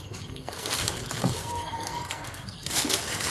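Thin plastic bag rustling and crinkling as a whole plucked chicken is pulled out of it, loudest near the end.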